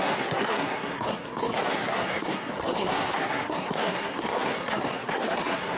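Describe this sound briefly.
A Dynamic Fireworks 'Optimum' firework cake firing.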